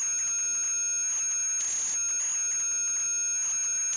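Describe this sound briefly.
A loud, steady, high-pitched tone over hiss.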